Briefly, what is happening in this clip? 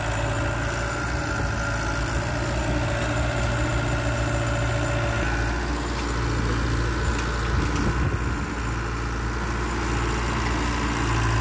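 Doosan DH60 mini excavator's diesel engine running steadily at idle, with a steady high whine over the low engine note.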